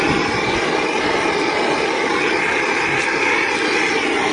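Handheld gas blowtorch burning steadily, its flame heat-shrinking sleeves on a medium-voltage XLPE cable joint.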